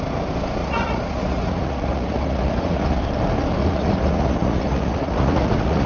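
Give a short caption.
Steady wind rush and engine and road noise of a motorcycle cruising along a highway, heard at the rider's camera and growing slightly louder.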